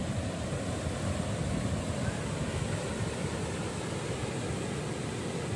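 Surf breaking on a sandy beach, a steady rush of waves, with wind buffeting the microphone as a low, fluttering rumble.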